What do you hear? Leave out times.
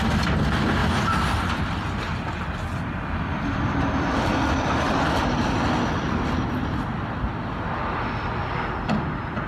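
Tracked excavator demolishing a house.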